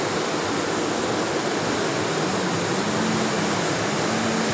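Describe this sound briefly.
Steady, even rushing noise that does not change, with no distinct peeping standing out.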